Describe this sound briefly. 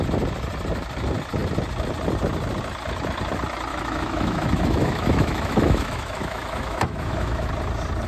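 Mercedes-Benz Actros 1844's V6 diesel engine idling.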